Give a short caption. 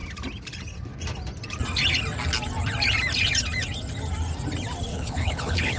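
Budgerigars chirping and chattering in quick, high twitters that break off abruptly a few times and resume.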